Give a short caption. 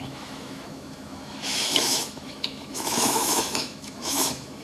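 Mouth sounds of eating instant ramen noodles with chopsticks: quiet chewing and small wet clicks.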